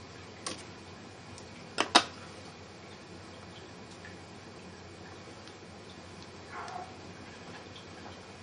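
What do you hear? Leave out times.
Small fly-tying scissors snipping.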